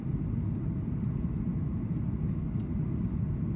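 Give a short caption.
Steady low rumble of a Boeing 737-800's CFM56 engines and rushing air, heard inside the passenger cabin during the descent with flaps extended.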